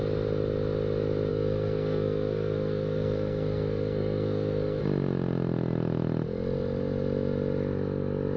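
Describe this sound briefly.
Honda Beat scooter's single-cylinder engine running loud through a WRC 'mber' racing exhaust, held at steady throttle while riding.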